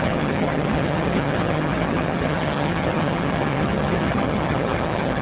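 Steady rush of wind on the microphone mixed with harbour water, an even noise with no distinct engine note or horn.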